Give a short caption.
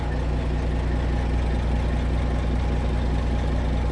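Detroit Diesel Series 60 12.7-litre diesel in a dump truck running steadily, driving the hoist as the dump bed is raised.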